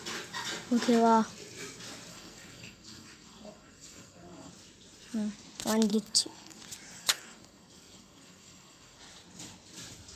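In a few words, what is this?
voice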